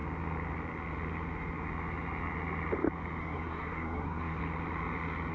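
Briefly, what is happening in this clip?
New Holland T5060 tractor's four-cylinder diesel engine running steadily under load as it pulls a Lemken cultivator through stubble, a constant drone that grows gradually louder as the tractor approaches.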